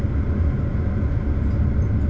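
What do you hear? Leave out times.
Regional diesel train running at about 80 km/h, heard from the driver's cab: a steady low rumble of the engine and the wheels on the rails.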